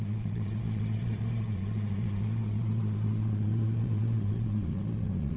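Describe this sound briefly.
Ford small-block V8 with a new Trick Flow cam and heads being cranked over by the starter in even pulses.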